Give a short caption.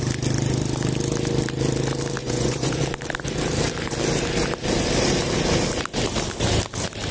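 Riding a motorcycle on wet roads in light rain: wind rushing and crackling over the handlebar camera's microphone.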